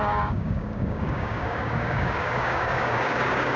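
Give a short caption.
Citroën C2 rally car's engine accelerating hard through the gears, its pitch climbing and dropping back sharply at each upshift, as the car passes and pulls away.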